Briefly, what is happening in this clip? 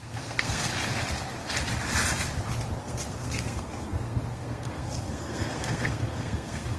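Wind noise rumbling on the microphone, with faint rustling and crackling of dry undergrowth.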